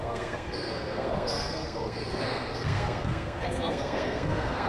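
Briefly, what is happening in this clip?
Basketball bouncing on a hardwood gym floor.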